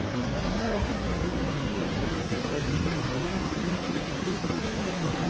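Steady rushing noise of a waterfall pouring into a pool, with wind buffeting the microphone in an uneven low rumble.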